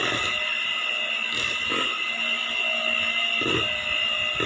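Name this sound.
hand mixer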